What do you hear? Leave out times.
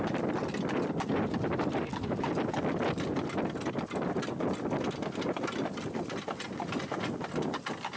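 A horse's hooves clip-clopping in a steady stream of strikes over a constant rushing noise.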